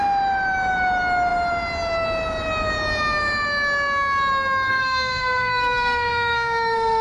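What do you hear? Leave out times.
Fire engine siren wailing. It rises.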